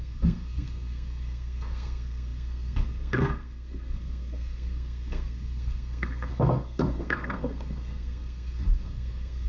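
Knocks and clatters of household objects being handled and set down, loudest about three seconds in and in a quick cluster around six and a half seconds in, over a steady low hum.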